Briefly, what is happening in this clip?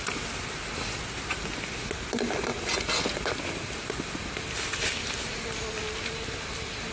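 Whole crabs being stirred as they boil in a wok, a wooden spatula and hands knocking the hard shells against each other and the pan.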